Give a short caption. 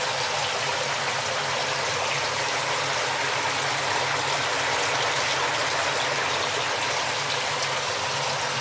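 Steady rush of running water in a koi tank.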